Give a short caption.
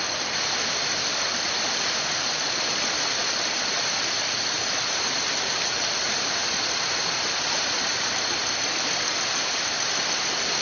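Steady rushing of a flood-swollen stream.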